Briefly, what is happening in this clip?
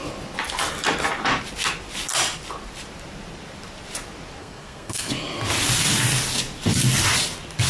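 Plastic protective film and paper backing of a diamond painting canvas rustling and crinkling as hands smooth and shift them flat, with scattered soft ticks and slides.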